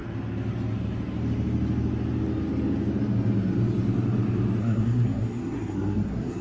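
Small portable air compressor running with a steady motor hum, louder from about one and a half seconds in and easing off near the end.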